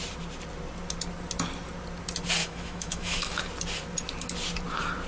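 Scattered light clicks and taps at an uneven pace, like typing on a keyboard, over a faint steady low hum.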